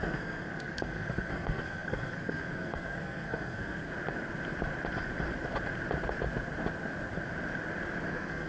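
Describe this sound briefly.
Mountain bike riding over a dirt forest trail: steady rolling noise from the tyres.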